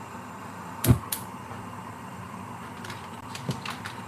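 Gas hob burner being lit under a wok: two sharp clicks about a second in, then the low steady hiss of the burning gas, with a few light ticks near the end.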